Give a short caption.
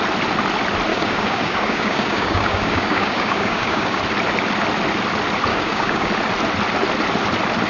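Small snowmelt creek running over rocks between snow and ice, a steady, even rush of flowing water.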